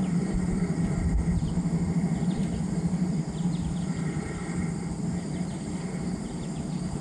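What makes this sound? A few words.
insects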